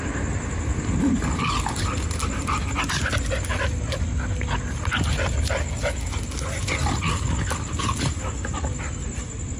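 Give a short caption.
Dogs panting, with a few short clicks and knocks scattered through, over a low steady rumble.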